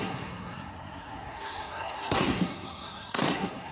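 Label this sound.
gunfire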